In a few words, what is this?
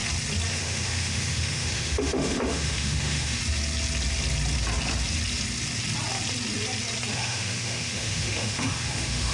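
frying pan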